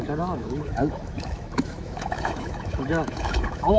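Muddy river water sloshing and lapping around people wading chest-deep, with brief murmured voices over it and a single sharp knock or splash partway through.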